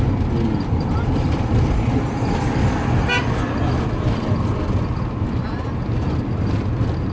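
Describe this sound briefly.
Steady low rumble of a car's engine and tyres heard from inside the cabin.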